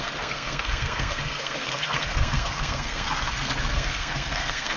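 Stream water running steadily, with one soft thump about two and a half seconds in.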